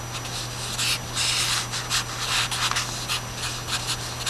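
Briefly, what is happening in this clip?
Charcoal scratching and rubbing across drawing paper in short, irregular strokes, over a steady low hum.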